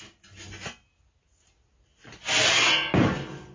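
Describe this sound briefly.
Aluminium diamond-plate sheet handled on a workbench: a few light clicks.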